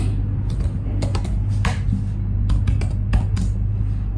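Typing on a computer keyboard: a quick, irregular run of keystrokes over a steady low hum.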